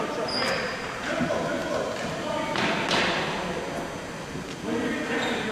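Distant players' voices echoing around a gymnasium during ball hockey play, with one sharp knock about three seconds in from a stick or ball on the hard floor, ringing off the walls.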